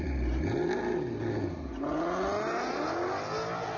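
Twin-turbo Ford Mustang GT's 5.0 Coyote V8 at the drag-strip start line. Its revs rise and fall for the first two seconds, then it launches and pulls away, the engine pitch climbing steadily as it accelerates.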